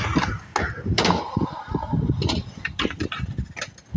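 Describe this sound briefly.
Skateboard wheels rolling on concrete with sharp clacks of boards striking the ground.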